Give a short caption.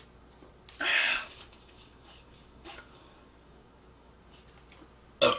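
A woman burping after drinking cola, short and loud, with a few sharp clicks from the plastic soda bottle being handled.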